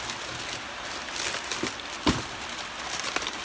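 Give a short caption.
Heavy rain pouring down in a steady hiss.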